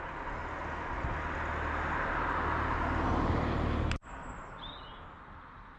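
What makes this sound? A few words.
car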